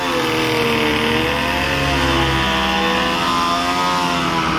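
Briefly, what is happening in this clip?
An engine running steadily, its pitch slowly rising and falling.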